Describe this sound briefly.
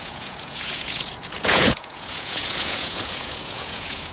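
Thin plastic carrier bag rustling and crinkling as picked lettuce leaves are put into it.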